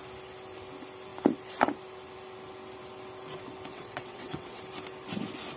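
Handling noise from a small humidifier circuit board and workbench tools: two sharp knocks about a second in, then scattered small clicks and soft bumps, over a steady faint hum.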